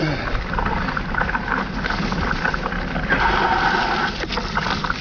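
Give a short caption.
Mountain bike ridden fast over a muddy dirt singletrack: steady tyre rumble on the wet ground with continual rattling and clicking from the bike and chain, and wind rumble on the microphone.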